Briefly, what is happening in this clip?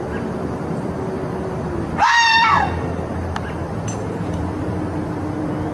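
Red fox calling.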